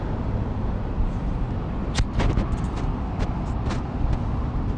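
Steady road-traffic rumble, with a few sharp clicks about two seconds in and again near the end.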